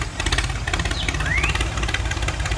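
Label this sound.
motor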